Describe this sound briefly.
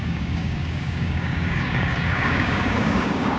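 Classic sports cars driving past one after another.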